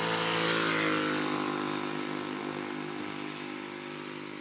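Honda GX160 single-cylinder four-stroke engine of a homemade go-kart driving past at speed. It is loudest about a second in, where its pitch drops as it goes by, then fades steadily as the kart drives away.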